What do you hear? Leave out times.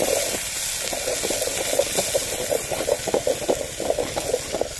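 Food sizzling in a steel kadai over a wood fire, with a steady hiss. A ladle scrapes and knocks against the pan in quick, irregular strokes as it is stirred.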